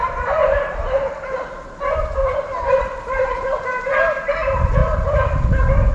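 A pack of beagles baying in long, overlapping howls while running a rabbit's trail. The baying fades out near the end, with a low rumble underneath over the last two seconds.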